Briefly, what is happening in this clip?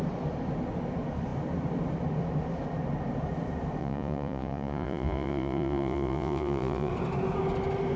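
Eidan 7000 series subway train with Hitachi traction motors running through the tunnel, heard from inside the car: a steady rumble of wheels and running gear.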